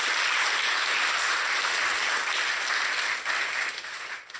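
Audience applauding, many people clapping steadily, then thinning out and dying away near the end.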